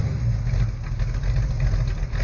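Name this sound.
car engine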